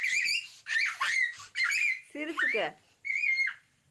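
A young child's high-pitched squealing voice, five short bursts with the pitch rising and falling.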